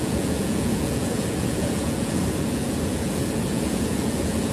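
Mercedes-Benz bus cruising at steady speed on an open road, heard from the driver's seat: an even low drone of engine, tyres and road noise that does not rise or fall.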